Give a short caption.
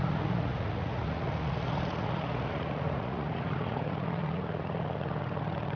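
Douglas DC-3's radial piston engines running steadily with propellers turning.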